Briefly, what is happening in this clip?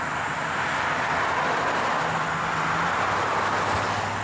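Road vehicles passing one after another, each swelling up and fading away.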